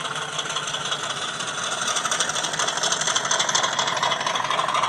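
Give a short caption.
Hornby Class 50 model locomotive's ESU LokSound DCC sound decoder, playing a Class 50 English Electric diesel engine through a small 4-ohm ESU passive radiator speaker. The engine runs with its turbocharger whine audible.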